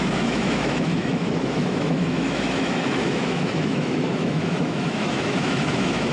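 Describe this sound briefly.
Class 57 diesel locomotive hauling a train of coaches, growing louder as it approaches.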